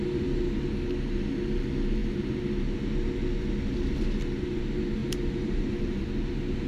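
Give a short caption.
Cabin noise inside a Boeing 787 taxiing after landing: a steady low hum and rumble from the idling engines and the rolling airframe.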